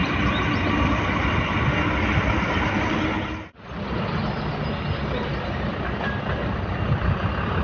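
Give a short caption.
Yellow track-maintenance rail vehicle, a motor trolley with flat wagons, running along the tracks with steady engine and wheel noise.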